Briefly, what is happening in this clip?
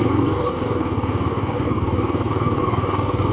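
Yamaha FZ25 motorcycle's single-cylinder engine running steadily while ridden slowly through town streets.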